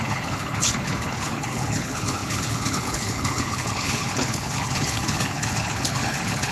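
Fishing boat's engine running steadily, a constant low drone, with a couple of short sharp knocks about half a second in and again past the middle.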